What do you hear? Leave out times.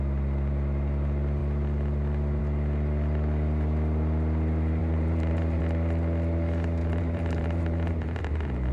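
Car engine heard from inside the cabin while driving on packed snow. Its pitch climbs slowly.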